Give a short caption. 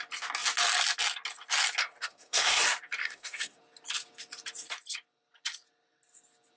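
Glossy magazine paper being torn along a tear ruler.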